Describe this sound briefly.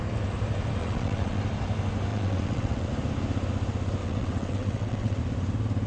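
A vehicle engine running steadily.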